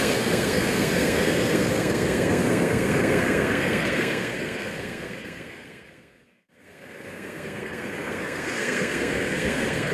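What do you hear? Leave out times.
Wind rushing over the camera's microphone on an open ship deck at sea, swelling and easing in gusts.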